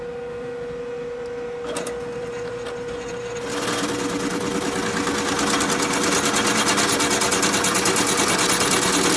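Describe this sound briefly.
Drill press motor running with a steady hum.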